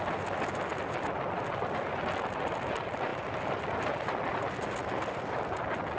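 Steady wind rush over the microphone of a cruiser motorcycle travelling at road speed, with the bike's engine running underneath.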